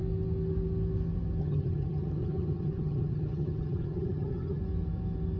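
Airliner cabin noise during the landing rollout: a steady, loud low rumble from the engines and the wheels on the runway, with a steady hum over it as the jet slows down.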